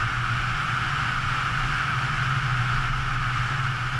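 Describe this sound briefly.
2013 Scion FR-S's flat-four engine running at a steady cruise, its low note shifting only slightly, under a constant hiss of wind and road noise.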